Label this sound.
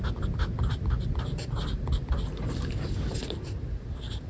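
pencil writing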